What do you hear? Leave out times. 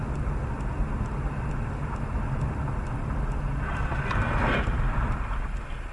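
A car driving, heard from inside the cabin through a dashcam: steady low road and engine rumble.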